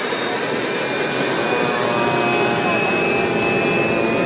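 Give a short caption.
Jet engines of a giant-scale radio-controlled Avro Vulcan model running up on the ground.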